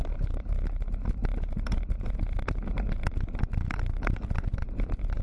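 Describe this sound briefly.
Mountain bike ridden hard on a trail: continuous rattling and clattering of the bike, with a steady low wind rumble on the camera's microphone.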